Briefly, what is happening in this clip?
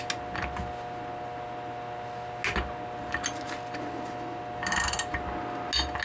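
Socket ratchet and wrench working the sprocket bolts on a moped rear hub: scattered metal clicks and clinks, short runs of ratchet ticking, and a few sharper knocks of tool on metal.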